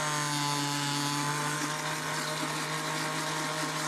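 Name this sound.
blender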